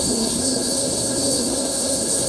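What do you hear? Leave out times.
Gas soldering torch.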